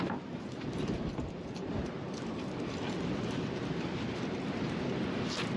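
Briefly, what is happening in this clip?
Steady low outdoor rumble with scattered clicks and metallic knocks of hand tools as work is done in a pickup truck's front wheel well.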